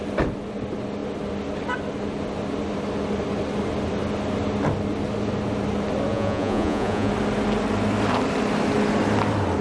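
A car door shuts with a sharp thud about half a second in. A car engine runs steadily and then pulls away, its low rumble swelling in the second half.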